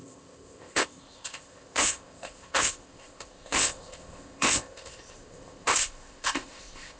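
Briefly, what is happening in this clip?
Pneumatic pin nailer firing pins through a wooden stool seat into the legs.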